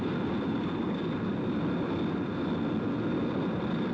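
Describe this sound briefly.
Engines of an experimental vertical-takeoff flying platform running steadily: a loud, even rush with a steady high whine over it.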